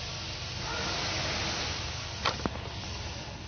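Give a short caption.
Handling noise from a handheld phone being carried about: rustling and shifting noise with scattered sharp clicks and knocks.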